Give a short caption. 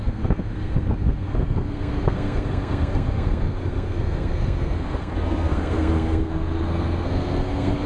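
Wind buffeting the helmet-mounted camera's microphone on a moving Suzuki GSX-R 1000.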